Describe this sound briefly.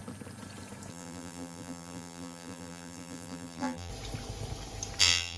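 Chana dal pakoras deep-frying in medium-hot oil: a steady bubbling sizzle with fine crackling.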